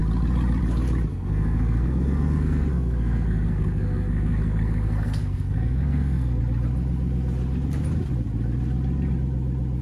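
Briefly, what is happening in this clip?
Jeep Wrangler Rubicon 392's 6.4-litre Hemi V8, through an aftermarket exhaust, revving up and down again and again as it crawls over creek-bed boulders.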